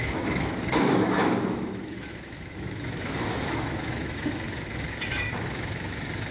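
A heavy vehicle's engine idling steadily, with a loud burst of clattering noise about a second in.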